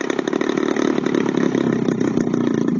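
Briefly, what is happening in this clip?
Engine of a giant-scale RC Cessna 182 model being started by flicking the propeller by hand: a few short uneven sounds.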